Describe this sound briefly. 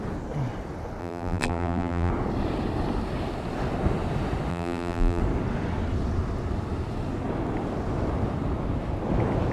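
Sea surf washing and breaking against rocks below, swelling and easing with each wave, with wind buffeting the microphone.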